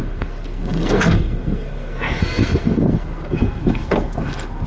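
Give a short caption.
Bumps, knocks and rustling as a person clambers from the rear seat over into the front seat of a 2-door Jeep Wrangler.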